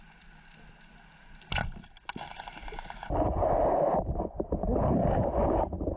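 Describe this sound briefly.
Underwater sound picked up by a camera in its housing.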